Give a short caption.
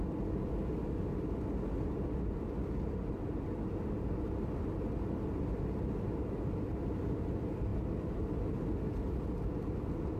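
Steady road and engine noise heard from inside a car cabin cruising on a tar road.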